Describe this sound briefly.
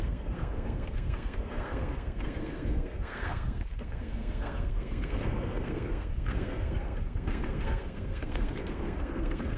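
Mountain bike descending a packed-dirt flow trail: steady rolling noise of the knobby tyres on dirt, with wind buffeting the microphone and an occasional sharp clatter as the bike hits bumps.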